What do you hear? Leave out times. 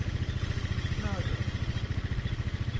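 Motor scooter ride with wind rushing over the microphone and the engine running underneath.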